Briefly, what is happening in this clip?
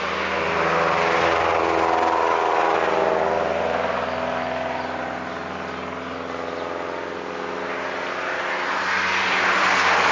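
Road traffic.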